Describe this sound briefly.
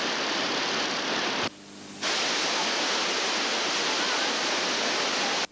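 Rushing water of a waterfall and a fast mountain stream.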